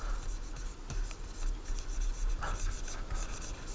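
Pen stylus scratching across a graphics tablet's surface in a run of short, quick drawing strokes.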